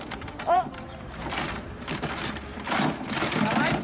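A young child's short high-pitched voice sounds and quick giggly calls, with knocks and rattles from a playground bucket swing on metal chains near the start and again about three seconds in.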